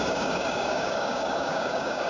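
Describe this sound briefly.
Road traffic at an intersection.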